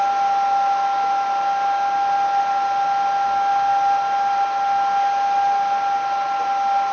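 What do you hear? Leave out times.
A steady, high-pitched electrical whine that holds one pitch, with fainter higher tones above it, over a light hiss.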